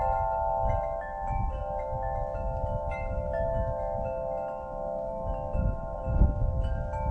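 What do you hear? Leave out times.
Wind chime ringing in gusty wind.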